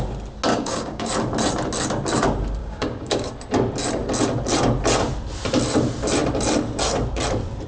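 Ratchet wrench clicking in quick repeated strokes as the bolts of a truck door's striker plate are loosened and reset.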